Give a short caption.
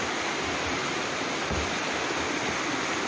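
Steady rushing of a rocky rainforest creek, an even hiss of water without a break.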